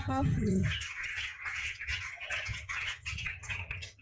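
A congregation cheering and shouting loudly in acclamation. The dense wash of many voices swells up about a second in, just after a man's amplified voice, and holds.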